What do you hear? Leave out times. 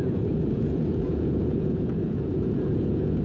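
Steady low rumble of airliner cabin noise in flight, heard from a window seat.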